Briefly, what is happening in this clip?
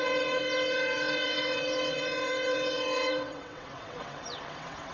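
Air horn of a WDP-4D diesel locomotive sounding a chord of several tones in repeated blasts.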